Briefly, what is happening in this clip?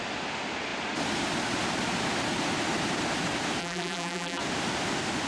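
Krimml Waterfalls: a steady rushing roar of heavy falling water.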